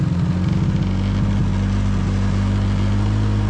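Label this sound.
jet ski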